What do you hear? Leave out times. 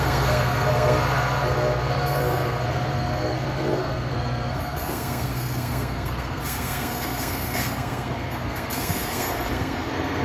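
A diesel-hauled NJ Transit passenger train passing and pulling away.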